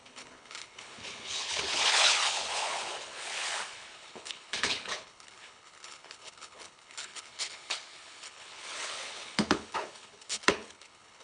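Gakken New Block plastic toy pieces being handled on a hard floor: two drawn-out scraping swells and several sharp plastic clicks and knocks, a cluster of them around nine and a half seconds in.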